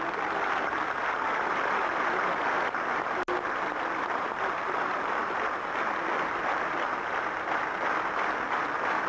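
Crowd applauding: a steady, dense wash of many hands clapping after a speech breaks off.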